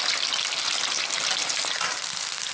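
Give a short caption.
Marinated, egg-white-coated pork strips deep-frying in hot oil in a wok: a dense, steady crackle and sizzle as the meat goes in and is stirred with a metal ladle.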